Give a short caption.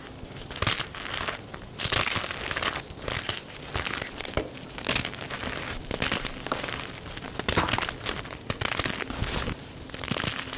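Blocks of gym chalk coated in cornstarch being crushed and crumbled by hand.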